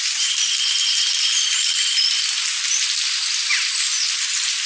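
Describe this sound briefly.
Steady hiss of rain falling on leaves and ground, with scattered faint drip ticks.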